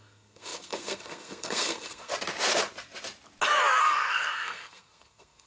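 Paper and cardboard packaging rustling as a shoebox is opened and its contents pulled out, for about three seconds. Then comes a loud, drawn-out wheezy laugh from a man that fades away.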